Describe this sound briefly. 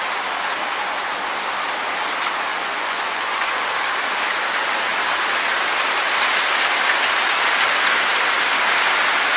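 Wind rustling through tree leaves.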